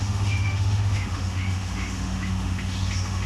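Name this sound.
birds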